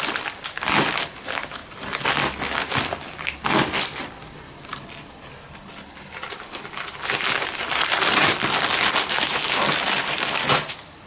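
Clear plastic film wrapping a toilet paper multipack crinkling and crackling as a knife cuts and pulls at it, with a few sharp clicks. It eases off for a few seconds midway, then crinkles hard again.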